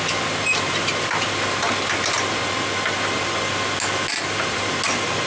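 Irregular metallic clicks and ticks as a hand tool works the screw of a steel bracket holding a server processor module, several a second, coming faster and ringing briefly near the end, with one sharper click about two-thirds of the way in. A steady low hum runs underneath.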